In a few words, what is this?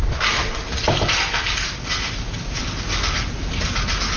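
rummaging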